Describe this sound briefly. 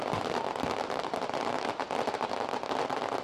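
Aerial fireworks display.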